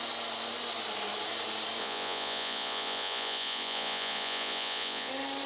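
Electric mixer grinder (mixie) running at full speed on its small jar, blending frozen milk, ice cream and Kit Kat into a milkshake. It is a loud, steady motor hum over liquid churning, and its pitch rises a little about five seconds in.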